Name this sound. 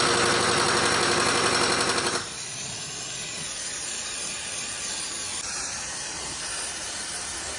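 impact wrench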